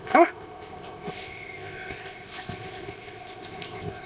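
A corgi gives a single short bark about half a second in, followed by faint soft thumps as it bounds through deep snow.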